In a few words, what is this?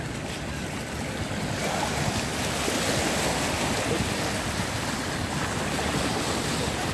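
ocean waves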